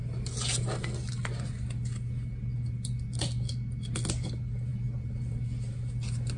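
A steady low hum, with a brief rustle about half a second in and a few sharp clicks and taps around the middle, like small objects being handled on a table.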